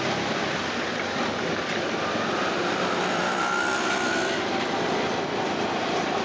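Auto rickshaw's small engine running and the rattle of the ride, heard from inside its open-sided cabin, mixed with the noise of surrounding street traffic.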